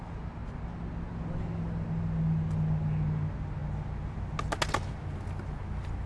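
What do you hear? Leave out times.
A steady low rumble.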